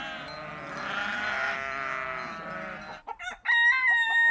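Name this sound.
goats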